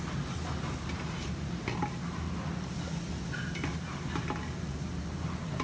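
Hot oil sizzling steadily in a frying pan as onion fries, with a utensil stirring and clicking against the pan several times.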